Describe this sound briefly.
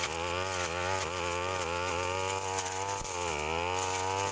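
Backpack brush cutter engine running hard, its pitch rising and falling continually as the cutting head works through dense weeds and undergrowth.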